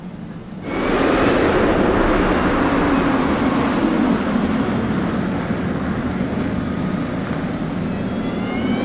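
Audi A6 e-tron concept electric car driving, with tyre and road noise that comes in suddenly about half a second in. A whine from the electric drive rises in pitch near the end.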